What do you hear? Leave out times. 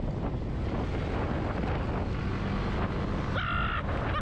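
Wind buffeting the microphone over the steady road and engine noise of a moving motor scooter.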